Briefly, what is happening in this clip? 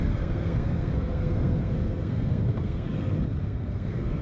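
Motorcycle engine running steadily while cruising, almost buried under heavy wind rush on the microphone.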